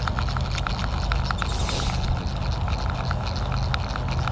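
A steady low mechanical hum with light, irregular clicking throughout and a short hiss about two seconds in.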